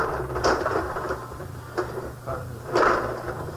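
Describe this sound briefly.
Rod hockey game in play: the rods rattle and slide in the table, and the figures clack against the puck and the boards in irregular knocks.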